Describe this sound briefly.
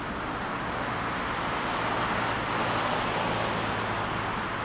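Boeing 777-300's twin Rolls-Royce Trent 800 jet engines at takeoff thrust during the takeoff roll.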